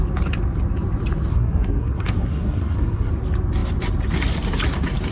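Chewing, with small clicks and scrapes of a plastic spoon in a plastic takeout container and a louder rustling scrape about four seconds in, over a steady low rumble inside a car.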